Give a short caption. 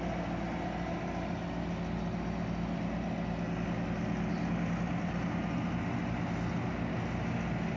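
Bobcat S300 skid-steer loader's diesel engine running as the machine drives and maneuvers over gravel.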